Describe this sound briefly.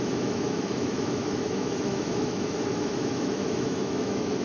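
Ring spinning frame running: spindles and drafting rollers making a steady, loud whir with no change in pitch or level.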